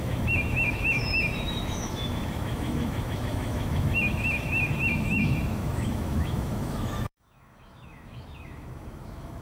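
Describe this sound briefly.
Outdoor nature ambience of birds calling over steady low background noise.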